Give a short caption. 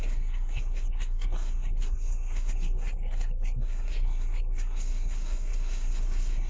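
Someone chewing food, with faint small clicks from wooden chopsticks against a plastic food container, over a steady low hum.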